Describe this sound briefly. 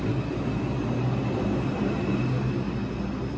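R142 subway train pulling into a station.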